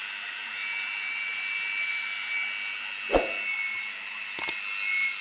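Foster FEB-650VBL 650 W electric blower running in vacuum mode, a steady high motor-and-fan whine as it sucks up scraps of paper. A single loud knock comes about three seconds in, and a couple of short clicks follow about a second later.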